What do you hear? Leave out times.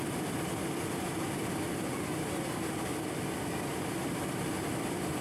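Steady cabin noise of a Boeing 747-400 on landing approach: jet engines and rushing air heard from a window seat over the wing, a constant low drone with a faint high whine above it.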